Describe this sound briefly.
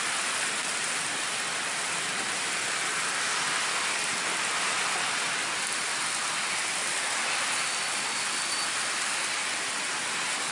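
Egg, sweet corn and shredded cabbage frying on a flat-top griddle: a steady, even sizzle.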